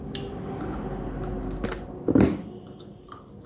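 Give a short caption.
A person biting and chewing hard, crunchy slate sticks: a few sharp snaps as pieces are bitten off.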